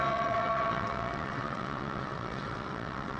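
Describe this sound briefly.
Horns of an approaching diesel locomotive and the railroad bridge's marine warning system sounding together.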